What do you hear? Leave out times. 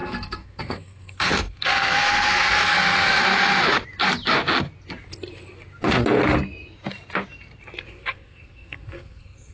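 Scattered clicks and knocks of hands and metal hardware on a pickup's bed-rail track.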